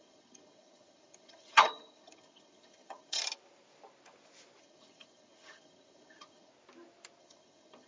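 Mostly quiet, with a few light metallic clicks from hand work with a thin metal rod in a diesel engine's injector port. One sharp clink with a brief ring comes about one and a half seconds in, and a short rustle about a second and a half later.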